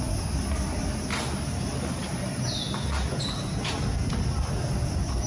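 Outdoor ambience: three short, high chirps that fall in pitch, spaced a few seconds apart, over a steady low rumble.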